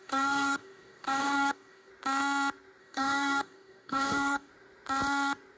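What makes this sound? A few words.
MIG welding arc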